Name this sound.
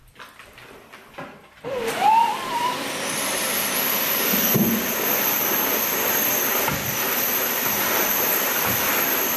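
vacuum cleaner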